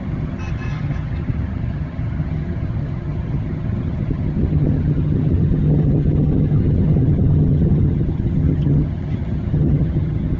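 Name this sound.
wind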